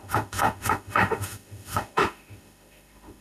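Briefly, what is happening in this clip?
Kitchen knife chopping an onion on a wooden cutting board.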